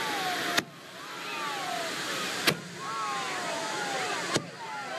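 Hand-held tezutsu bamboo-tube fireworks spraying, a steady rushing hiss, broken by three sharp bangs about two seconds apart.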